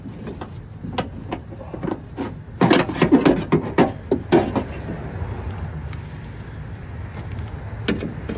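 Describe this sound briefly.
Irregular metal clicks, clinks and knocks of a socket driver and handle parts inside the hollow steel shell of a Toyota Tacoma front door, as the 10 mm bolts holding the exterior door handle are worked loose.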